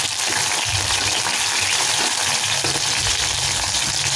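Tomato slices frying in hot oil in a black iron kadai, a steady sizzle.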